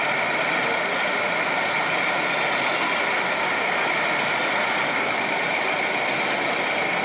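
Steady din of a crowded exhibition hall: many voices talking at once under a constant running noise, with no single event standing out.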